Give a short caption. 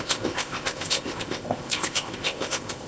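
Close-up eating sounds: a person chewing and smacking her lips on braised pork belly and rice, with a steady run of irregular wet clicks and smacks.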